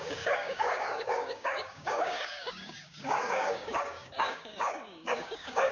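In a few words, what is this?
dog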